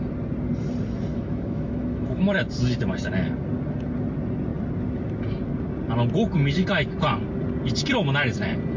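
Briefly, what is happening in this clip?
A car driving along a road, with steady engine and tyre noise.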